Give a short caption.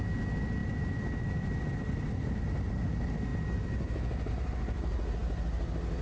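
Helicopter engine and rotors heard from inside the cabin: a loud, steady drone with a constant high whine above it.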